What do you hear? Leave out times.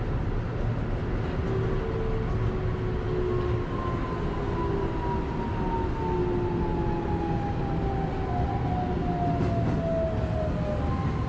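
Keihan electric commuter train running on the line and braking into a station: the motor whine falls in pitch as it slows, over a steady running rumble.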